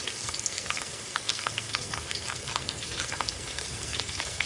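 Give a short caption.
Crumb-coated eggplant fans deep-frying in a wok of hot oil, sizzling and crackling steadily; the sizzle swells louder at times.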